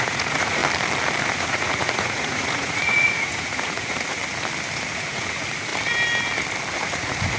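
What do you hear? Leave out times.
Steady rain falling on a pond's surface, a constant even hiss of drops hitting water.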